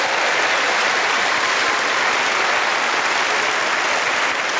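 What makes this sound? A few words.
applause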